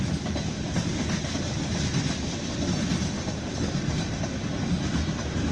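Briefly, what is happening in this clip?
CSX freight train rolling past, a steady loud rumble of cars on the rails with the clickety-clack of wheels over rail joints.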